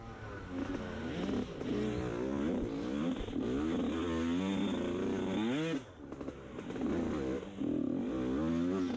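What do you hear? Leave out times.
Small off-road racing engine heard close up from onboard, revving hard and falling back again and again as it runs through mud.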